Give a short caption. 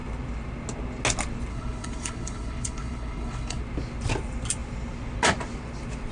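Trading cards in clear plastic holders handled in the hands, giving scattered light plastic clicks and rustles.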